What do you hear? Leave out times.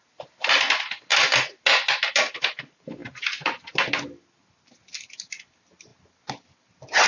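A metal trading-card tin being worked open.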